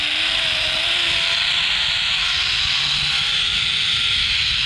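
Zipline pulley trolley running along a steel cable: a steady hiss with a faint whine that slowly rises in pitch as the rider picks up speed, with wind buffeting the microphone.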